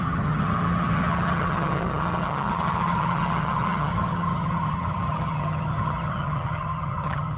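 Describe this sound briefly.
A pickup truck driving past on the highway.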